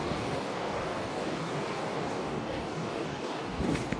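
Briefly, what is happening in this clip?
Wind blowing hard, a steady rushing noise partly buffeting the microphone.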